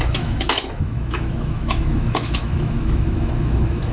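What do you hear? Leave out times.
Scattered light metallic clicks and clinks from work on a package AC unit's condenser fan motor, over a steady low hum.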